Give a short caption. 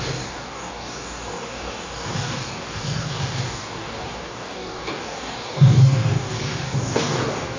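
Electric 1/10-scale RC touring cars with 17.5-turn brushless motors whining past one after another at racing speed, each whine sweeping in pitch as a car goes by.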